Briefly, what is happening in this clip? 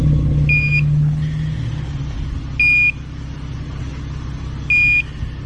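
Car engine idling steadily at the exhaust while a TOPTES CT-580 portable carbon monoxide detector sounds its alarm.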